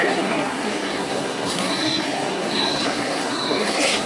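A man chewing ripe papaya, with a few faint mouth clicks about two seconds in and near the end.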